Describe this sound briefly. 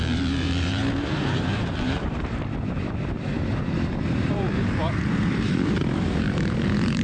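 KTM motocross bike engine revving hard and easing off again and again as it is ridden round a dirt track, with other dirt bikes running close by.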